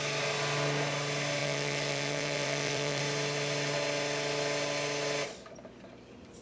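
Stick blender motor running steadily in cold process soap batter, emulsifying the oils and lye water. It cuts off abruptly about five seconds in.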